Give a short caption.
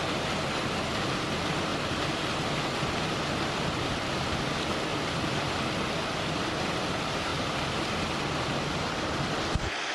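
Water pouring and splashing steadily into a pool, like a small waterfall.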